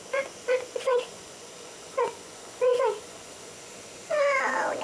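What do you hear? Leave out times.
A woman's fearful whimpers and whines, sped up so they come out high and squeaky.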